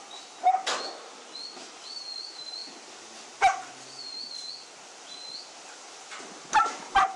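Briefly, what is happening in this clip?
Working sheepdog barking while driving a mob of sheep up a race: a few spaced barks.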